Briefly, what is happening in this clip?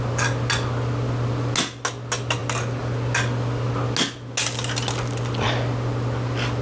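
Hammer blows on the plastic parts of a broken Revlon hairdryer laid on concrete: irregular sharp knocks.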